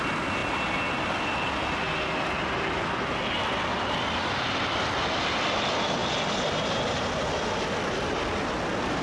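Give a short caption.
Airbus A380 on final approach with gear down.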